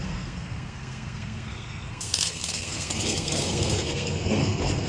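Stick (arc) welding: the electrode crackles and hisses, starting about two seconds in, over a steady low hum.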